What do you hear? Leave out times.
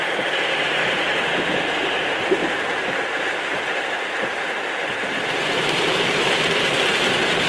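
Steady noise of a car driving on a wet, mud-covered road, heard from inside the cabin: tyre hiss and spray with rain on the windshield.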